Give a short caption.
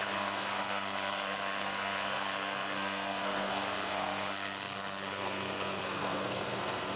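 MD 500 helicopter's turbine engine and rotor running as the helicopter lifts off and hovers.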